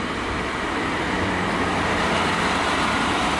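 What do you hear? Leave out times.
Class 769 bi-mode multiple unit passing through the station, its engine and wheels on the rails making a steady, loud running noise.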